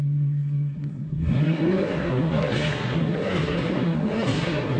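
Straight-piped 6.0-litre V12 of a BMW 760Li (E66) idling, then revved hard about one and a half seconds in, followed by several quick throttle blips, each a rise and fall in pitch. Very loud.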